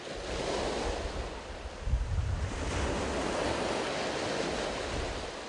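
Sea waves washing on the shore, with wind buffeting the microphone in low rumbling gusts, the strongest about two seconds in.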